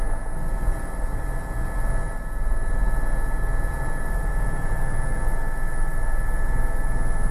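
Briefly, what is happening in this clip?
Airbus EC130 helicopter in a steady hover, heard from inside the cockpit: a constant low rotor rumble with several steady whining tones from its Safran Arriel 2 turboshaft engine and drivetrain, unchanging throughout.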